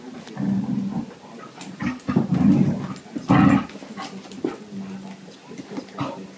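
Border collie and her young pup play-growling at each other, in several short bursts, the loudest about three seconds in.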